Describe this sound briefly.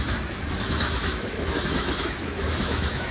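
Loaded coal hopper cars of a freight train rolling past at close range, their steel wheels clacking in a steady, even rhythm, with a few brief thin high wheel squeals.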